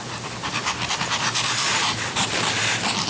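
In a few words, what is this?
dog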